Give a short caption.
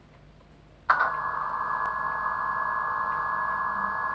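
Sound decoder of a Piko H0 BR 106 model diesel locomotive (ZIMO MX645 with Henning sound) playing through the model's small speaker.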